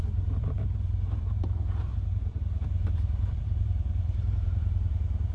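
Harley-Davidson V-twin motorcycle engine running steadily nearby, a loud, even low rumble, with a few faint clicks over it.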